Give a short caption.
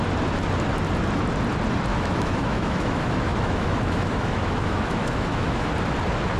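Steady rushing of a river in flood: an even, unbroken noise.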